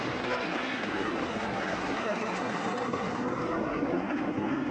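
Jet noise of four Blue Impulse Kawasaki T-4 trainers flying a low pass in diamond formation: a loud, steady rush of their turbofan engines that swells slightly near the end.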